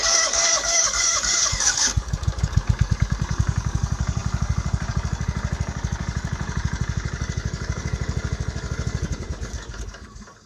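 Riding lawn mower engine cranked by its electric starter, jumped straight across the starter solenoid posts with a wire: the starter whines for about two and a half seconds, then the engine catches and runs with a steady, even beat. It slows and stops near the end.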